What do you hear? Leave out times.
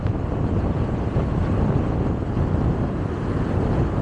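Steady road noise of a car driving at speed on a highway: an even rumble of tyres and engine that does not change.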